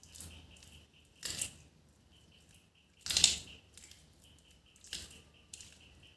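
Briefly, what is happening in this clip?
Hands squishing raw chicken drumsticks in a thick cornflour marinade in a steel bowl.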